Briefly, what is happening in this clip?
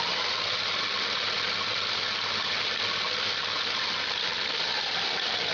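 Electric mini bike's 1 hp DC motor spinning the raised rear wheel through its drive.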